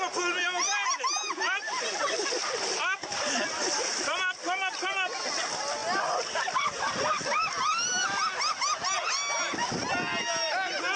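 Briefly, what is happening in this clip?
A crowd of people chattering and talking over one another, many voices at once, over a steady high hiss.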